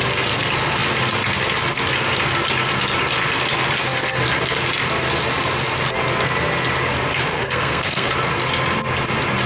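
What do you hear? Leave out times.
Hot oil sizzling in a frying pan as breaded fish fries, with scattered crackles and pops.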